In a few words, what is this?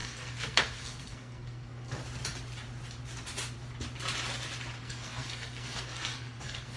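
packaging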